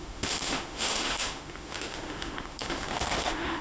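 Clear plastic packaging bag crinkling as hands handle it, with scattered light clicks and taps, busier after about three seconds.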